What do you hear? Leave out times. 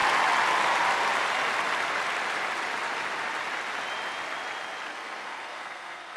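Large theatre audience applauding.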